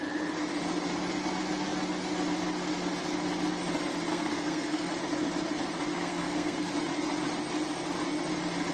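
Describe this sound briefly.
Kenwood Prospero food processor running with its slicing/grating disc as vegetables are pushed down the feed tube and cut: a loud, steady motor whirr.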